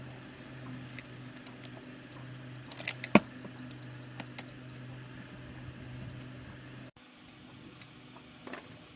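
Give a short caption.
Scattered sharp clicks and knocks of metal tools and parts being handled during motorbike repair work, over a steady low hum. A faint rapid high ticking runs in the background.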